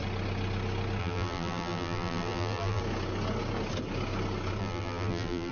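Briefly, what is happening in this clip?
A tractor engine running steadily, its sound deep and even.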